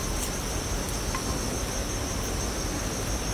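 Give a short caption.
Insects chirring steadily in a continuous high trill.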